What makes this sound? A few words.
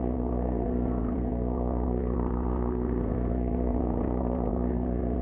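boat engine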